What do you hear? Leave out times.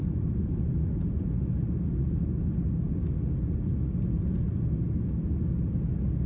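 Boeing 787-9 jet engines at takeoff thrust heard from inside the cabin, a loud, steady low rumble as the airliner rolls down the runway and lifts off.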